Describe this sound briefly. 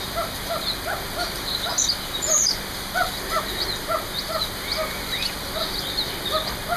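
Golden pheasant chicks peeping faintly.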